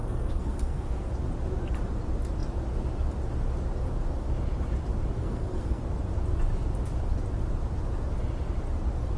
Delaware Township, NJ, USA - Night time on the farm
This recording was taken from my front porch. The temperature was above freezing as you can hear the snow melting off of the roof. There was an interesting cloud coverage, visible from the city lights of Lambertville, NJ, Doylestown, PA, and the Lehigh Valley, PA. A plane went over the house in this sound clip. Toward the end of the clip, there is an interesting hum. I am not sure what the hum is from. It is not from a highway or planes. It is either the Delaware River or wind through the trees.